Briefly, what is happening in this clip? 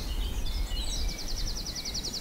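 A chorus of songbirds singing, full of rapid high trills and chirps overlapping one another, with a low rumble coming and going underneath.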